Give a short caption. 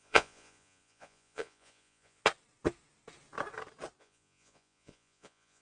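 Plastic shrink wrap being peeled off a cardboard trading-card box and the box lid opened: faint scattered crinkles and taps.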